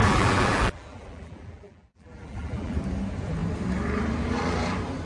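City bus passing close by, a loud engine and road noise that cuts off abruptly about half a second in. After a brief drop to near silence, steady street traffic rumble fades back in.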